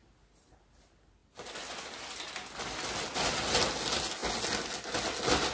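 Crinkling and rustling of something being handled close by, starting about one and a half seconds in and stopping just before the end.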